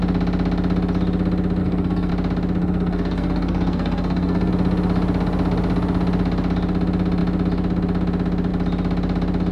Kalamaja, Tallinn, Estonia - Vibrating window
Kitchen window suddenly started to vibrate by itself..
8 May 2015